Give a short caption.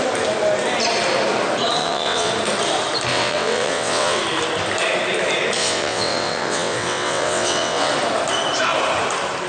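Table tennis ball clicking off rackets and the table in short rallies, echoing in a large hall over background voices.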